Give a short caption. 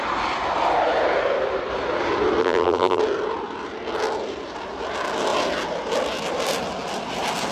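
Eurofighter Typhoon's twin EJ200 turbofans in afterburner on a display pass: loud jet noise sweeping down in pitch as the jet passes.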